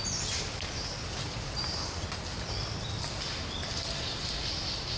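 Light clicks and rustles of a young macaque picking through dry leaves and ash, the sharpest click about half a second in, over a low outdoor rumble with short high chirps here and there.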